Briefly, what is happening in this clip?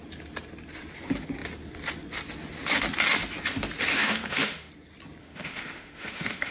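Cardboard packaging being handled and pulled apart as a wrapped tabletop is unpacked: irregular scraping, rustling and crackling in several bursts.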